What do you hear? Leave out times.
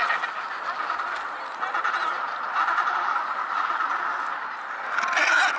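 Gentoo penguins braying.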